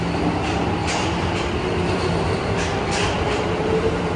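Tokyo Metro Marunouchi Line 2000-series subway train pulling out of the station. Its traction-motor whine rises steadily in pitch as it accelerates, over rumbling wheel noise with a few sharp clacks from the wheels on the rails.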